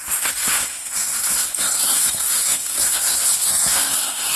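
Packaging being opened by hand: a run of crackly crinkling and rustling, with small clicks and snaps throughout.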